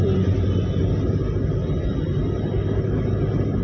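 Steady low rumble of a moving vehicle's engine and road noise, heard from inside the vehicle.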